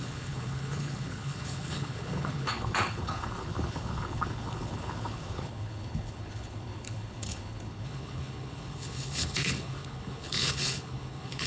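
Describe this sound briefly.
Cooking sounds at a gas hob: a steady low hum under the clatter of a pot and metal tongs stirring spaghetti in boiling water.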